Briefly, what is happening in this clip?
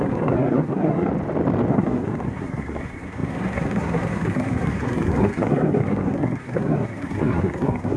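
A vehicle driving along a rough dirt road, heard from on board.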